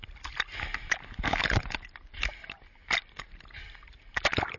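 Choppy sea water sloshing and splashing around a camera bobbing at the surface, in irregular slaps and gurgles.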